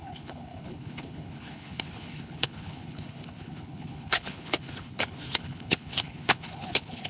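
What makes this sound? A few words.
digging tool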